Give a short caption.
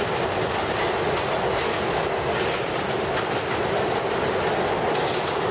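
New York City Subway train of converted R142A cars with an R188 car running past on elevated steel track: a steady rumble with the clatter of wheels over rail joints.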